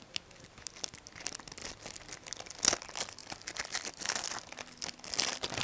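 Plastic wrapping of a Yu-Gi-Oh! starter deck crinkling and tearing as it is unwrapped by hand: irregular short rustles and clicks, with a few louder crackles in the middle.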